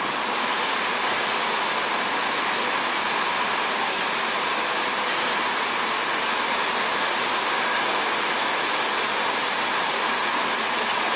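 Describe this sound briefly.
Roller power feeder's electric motor and rollers running with a steady whirr and a faint hum.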